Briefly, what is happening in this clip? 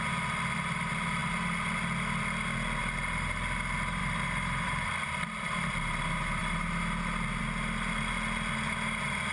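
Harley-Davidson Heritage Softail's air-cooled V-twin running at road speed, picked up by a camera mounted low by the front wheel, under a steady loud rush of wind and road noise.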